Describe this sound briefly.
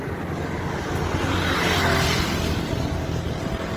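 Motor traffic running close by with a steady engine hum.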